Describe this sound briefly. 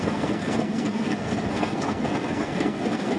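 DR73250 track tamper under way on the rails: its diesel engine running steadily, with wheel rumble and the clickety-clack of wheels over rail joints.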